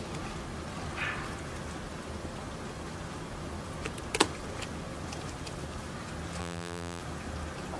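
Silicone whisk stirring thick financier batter of egg whites, flour and almond flour in a ceramic bowl, faint, with one sharp click a little over four seconds in.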